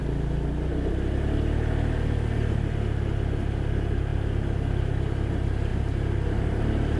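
Motorcycle engine running steadily at low speed, its note rising slightly about half a second in.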